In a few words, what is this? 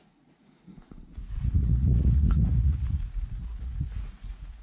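insects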